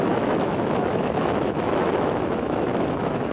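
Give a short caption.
Strong storm wind near a tornado rushing steadily and buffeting the microphone, without letup.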